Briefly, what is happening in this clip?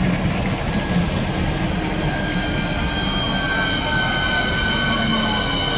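Southeastern Networker electric multiple unit moving slowly along the platform: a rumble of wheels on the rails that eases off.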